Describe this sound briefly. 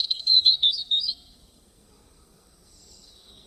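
Small birds chirping and singing.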